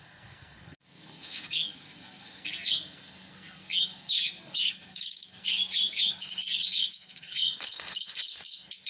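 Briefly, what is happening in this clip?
Rosy-faced lovebirds chirping: a few short high calls in the first part.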